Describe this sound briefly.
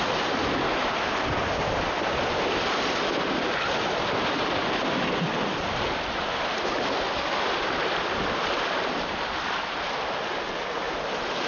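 Whitewater rapids rushing and splashing around an open canoe as it paddles through them.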